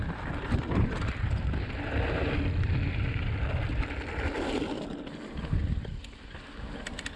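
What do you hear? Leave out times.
Mountain bike rolling over loose gravel: tyres crunching and the bike rattling over stones.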